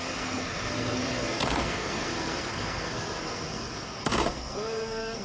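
Two sharp knocks about two and a half seconds apart, each a quick double hit, over steady background noise.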